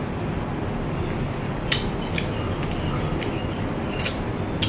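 Someone eating by hand and chewing: a run of about seven short, sharp mouth clicks and smacks over three seconds, the first the loudest, over a steady low room hum.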